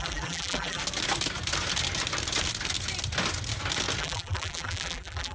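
Hailstones and heavy rain hitting the car's roof and windscreen, heard from inside the cabin: a dense clatter of hard hits over the low rumble of the car driving.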